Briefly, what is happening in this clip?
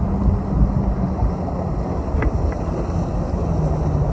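Low, steady engine hum.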